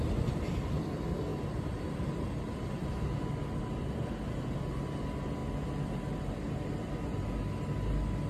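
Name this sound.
diesel train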